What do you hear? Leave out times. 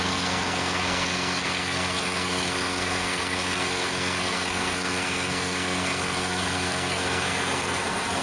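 Piston engine of a Laser 230 aerobatic monoplane heard from inside the cockpit, running with a steady drone under rushing wind noise.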